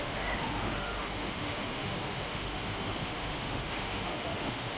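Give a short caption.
Steady rain falling on rooftops: an even, unbroken hiss.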